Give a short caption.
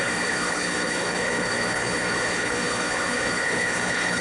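A shop machine's electric motor running steadily: a constant hum made of several fixed tones over a hiss, with no change in speed.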